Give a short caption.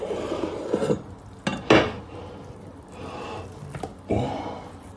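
Boiled pork skin being rolled by hand and cut with a kitchen knife on a wooden chopping board: soft rubbing and a scraping as the blade goes through.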